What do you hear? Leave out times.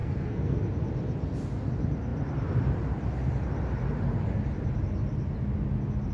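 Road traffic passing on a multi-lane road.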